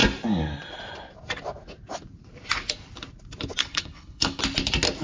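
Irregular sharp clicks and knocks of metal and plastic step-mount hardware being handled and fitted onto the studs under a Ford F250's rocker panel, with a short falling tone just after the start and again near the end.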